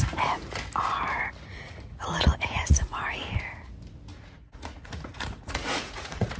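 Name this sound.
paper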